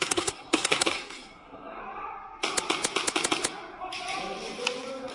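Airsoft gun firing two rapid full-auto bursts, one at the start and one about two and a half seconds in.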